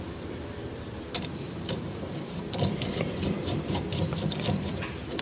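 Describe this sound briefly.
Small metal clicks and clinks as Atlas lathe change gears and a bushing are handled and fitted onto a stud of the change-gear quadrant.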